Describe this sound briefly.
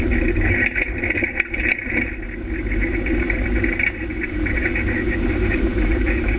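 Off-road vehicle engine running steadily at speed along a bumpy dirt track, heard from a camera mounted on the vehicle, with a constant low rumble underneath.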